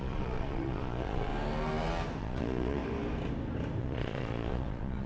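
Street traffic: motorcycle and car engines running and passing close by over a steady low rumble.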